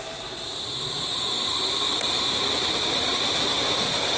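Berlin U-Bahn IK-series small-profile train at the platform, running with a steady high whine that grows louder as it gets under way, with one sharp click a little past halfway.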